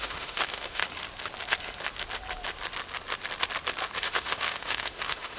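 Red chilli masala frying in hot oil in an earthen clay pot (chatti) over a wood fire, sizzling with dense, irregular crackling pops as spice powder is tipped in.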